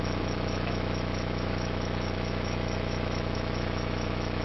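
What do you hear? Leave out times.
Steady electrical hum and hiss from a sound system, with a faint, fast, regular high-pitched pulsing on top.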